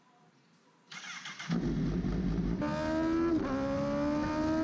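Sport motorcycle engine revving hard under acceleration on a track, its pitch climbing with a short dip about three and a half seconds in. It is faint for the first second, then loud.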